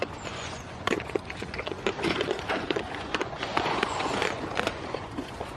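Goats crowding close and nibbling treats from a hand: irregular crackling clicks and rustles, with a louder rustle about three and a half seconds in.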